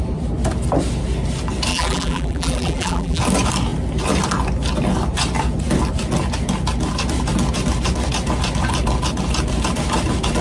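Metal spoon stirring concrete mix with water in a plastic cup, scraping and clicking against the cup in quick, irregular strokes.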